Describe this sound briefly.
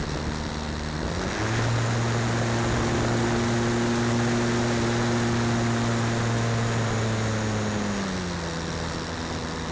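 Airflow rushing over a key-fob camera mounted on a slope-soaring model glider, with a low humming tone whose pitch follows airspeed.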